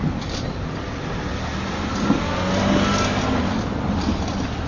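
Tobu Tojo Line electric train running, a steady rumble that swells slightly about two seconds in, with a faint motor whine sliding in pitch.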